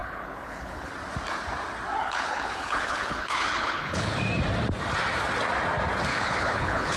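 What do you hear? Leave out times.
Indoor basketball game.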